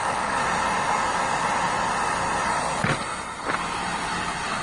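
Handheld heat gun blowing steadily. A sharp clack comes about three seconds in, after which the blowing goes on a little quieter, with a couple of light clicks later.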